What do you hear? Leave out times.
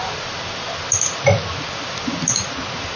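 Computer mouse clicking: about a dozen short, sharp clicks at irregular intervals, some in quick pairs, over faint room hiss.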